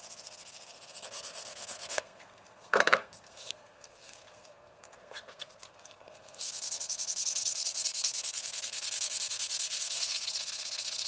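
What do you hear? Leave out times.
Small hand file rubbing on the bare metal body of a diecast model car, scraping in spells of strokes with short pauses.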